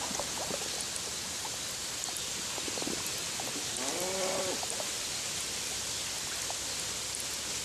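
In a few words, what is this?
animal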